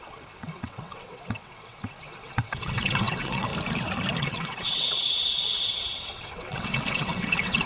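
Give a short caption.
Scuba diver breathing through a regulator underwater: several breaths, each a hissing inhale and a rumbling burst of exhaled bubbles, with scattered small clicks.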